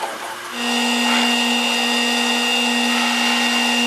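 Benchtop drill press motor switched on just under a second in, then running at steady speed with a level hum, after a few light clicks.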